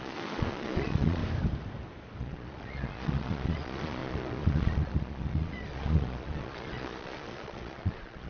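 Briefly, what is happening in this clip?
Wind-driven waves washing and breaking on a rocky shore, a continuous rushing surf.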